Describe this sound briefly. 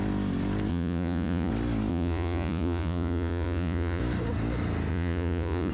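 Honda CRF150R's single-cylinder four-stroke engine running as the bike is ridden.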